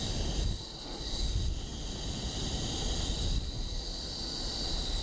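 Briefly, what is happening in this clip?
Snow tube sliding fast down a groomed tubing lane.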